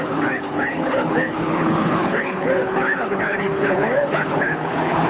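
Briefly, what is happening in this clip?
A pack of banger racing cars' engines running together as they race round a bend, the engine notes rising and falling over a continuous din.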